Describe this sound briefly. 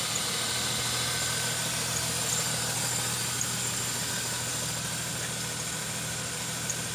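Holden Statesman's 3.8-litre V6 idling steadily.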